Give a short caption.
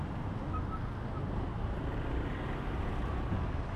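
Steady road traffic noise from passing vehicles.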